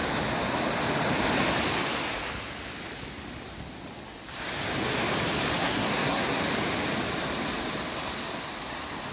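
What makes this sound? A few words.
ocean waves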